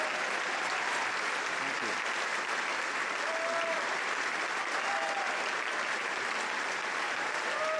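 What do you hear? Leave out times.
A large standing audience applauding without pause.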